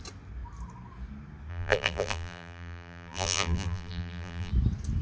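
Utensils clicking and knocking against an earthenware mortar as soft cooked jackfruit flesh is added: a few sharp clicks about two seconds in and a louder knock about three and a half seconds in. Soft dull thuds follow, the wooden pestle and food being worked in the mortar.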